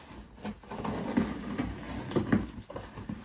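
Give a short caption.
Packing tape on cardboard boxes being slit with a key and scissors: irregular scratching, tape tearing and cardboard rustling, with a few sharp taps.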